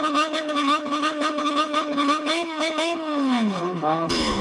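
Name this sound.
motorcycle engine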